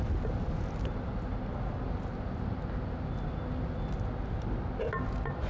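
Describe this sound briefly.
Steady low rumble of workshop background noise.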